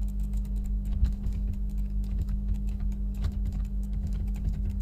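Quick, irregular clicking of a computer mouse and keyboard as mesh faces are shift-clicked one by one, over a faint steady low hum.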